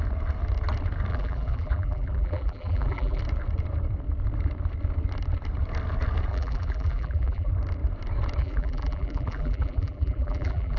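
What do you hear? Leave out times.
Cube Stereo mountain bike descending a gravel trail: tyres rolling and crunching over loose stones, with frequent short rattles and knocks from the bike over the rough ground, under heavy wind rumble on the handlebar camera's microphone.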